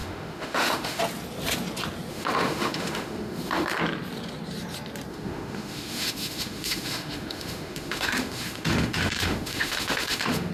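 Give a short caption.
Knocks on a plastic plant pot as it is tapped to loosen the soil and root ball for turning the plant out.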